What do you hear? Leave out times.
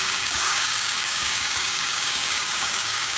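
Chicken karahi curry sizzling in a karahi, a steady hiss.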